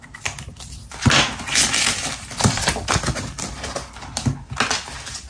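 Irregular light clicks and plastic rustling, the sharpest click about a second in: a marker being capped, then a plastic cash envelope being lifted out of a ring binder and handled.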